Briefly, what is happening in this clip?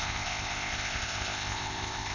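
Eicher 333 tractor's three-cylinder diesel engine running steadily under load, hauling a heavily loaded trolley.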